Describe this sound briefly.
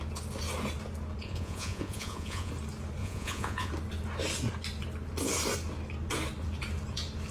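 Close-miked wet chewing and lip-smacking of gelatinous, sauce-covered braised pork, with sticky squelches as gloved fingers tear the meat. The small irregular clicks and smacks sit over a steady low hum.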